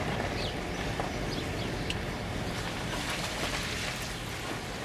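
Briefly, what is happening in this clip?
Steady road noise inside a moving car's cabin: tyres rolling on a gravel road, with the engine running underneath.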